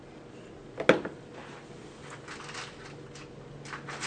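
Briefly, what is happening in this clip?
Hands working a section of wet hair.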